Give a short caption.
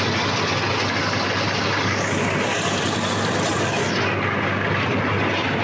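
Tractor engine running steadily under load while driving a rotary mulcher that shreds crop stubble, a dense even mechanical din with a low hum beneath.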